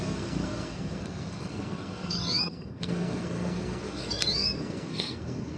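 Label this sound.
canary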